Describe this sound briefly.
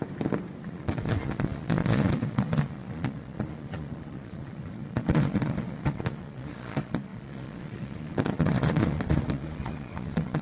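Aerial fireworks shells bursting: a run of deep booms and sharp cracks with a rumbling low tail between them.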